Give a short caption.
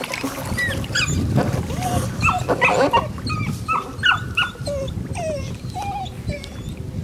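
Puppy whining in many short, high whimpers while a littermate swims to retrieve a training bumper in a pond.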